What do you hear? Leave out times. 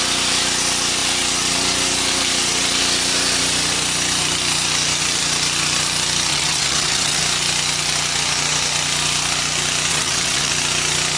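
Ferrex petrol pressure washer's engine running steadily, with the hiss of the high-pressure water jet on paving.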